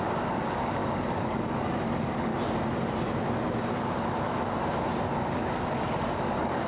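Interior noise of a LiAZ-6213.22 articulated diesel city bus under way: the engine's steady hum with road and tyre noise, unchanging throughout.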